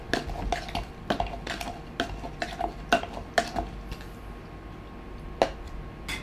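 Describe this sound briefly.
Bar tools and bottles clinking and knocking while a cocktail is made: a metal jigger, shaker tins and glass liqueur bottles set down on the bar, with short pours. The knocks are scattered throughout over a faint steady hum.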